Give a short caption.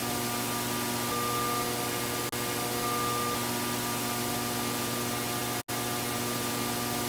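Analog TV static hiss with a steady low hum and faint tones underneath.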